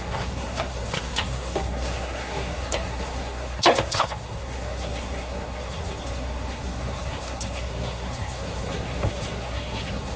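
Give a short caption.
Fishing boat's engine humming steadily at idle.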